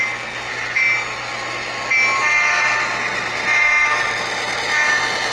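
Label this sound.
model train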